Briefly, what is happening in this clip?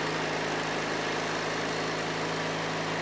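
Gas engine of a Mighty Mite band sawmill running steadily at a constant speed while the saw head travels along a cedar log, cutting a face.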